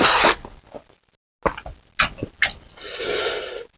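Close-up wet mouth sounds of eating squid in sambal by hand: a slurp as a handful goes into the mouth at the start, a few sharp wet smacks about two seconds in, then a softer wet rustle near the end.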